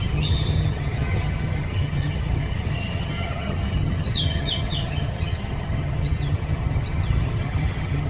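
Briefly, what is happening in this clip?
Birds calling in series of short descending chirps over a steady low rumble.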